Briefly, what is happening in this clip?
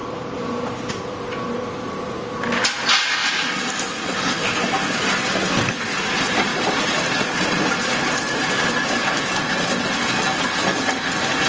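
Locomotive 1000 cone nut cracker's motor running with a steady hum.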